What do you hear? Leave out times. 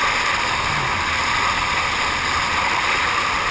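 Steady rush and splash of water along a moving sea kayak's hull and bow wave, with a few short low thumps.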